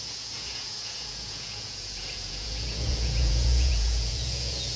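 A motor vehicle passing on a nearby road: a low rumble that builds to its loudest about three and a half seconds in, then fades away.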